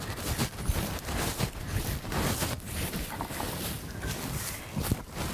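Footsteps on a dirt and gravel path with rustling clothing, a dense irregular crunching and crackling.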